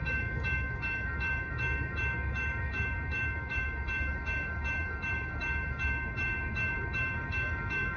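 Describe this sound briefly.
Railroad crossing bell ringing steadily with quick, evenly repeated strikes while the crossing is active, over a low rumble.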